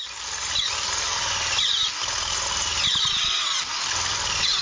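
A vehicle engine running, with a harsh, high-pitched scraping squeal over it that swells roughly once a second.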